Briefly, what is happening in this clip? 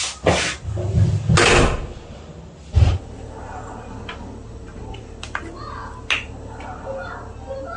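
Shoes being picked up and set down on a tiled floor.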